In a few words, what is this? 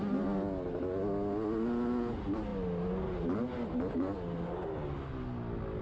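dirt bike engine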